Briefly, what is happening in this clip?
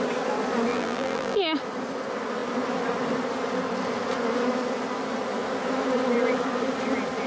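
A honey bee swarm humming steadily as the bees march into a swarm box, the settled tone of a swarm that has calmed.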